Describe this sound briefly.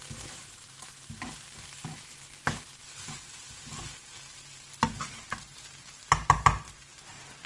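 Fried rice being stir-fried in a wok: a metal spatula scrapes and tosses the rice in irregular strokes over a faint, steady sizzle.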